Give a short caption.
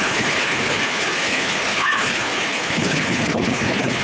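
A dog gives a few short, sharp barks.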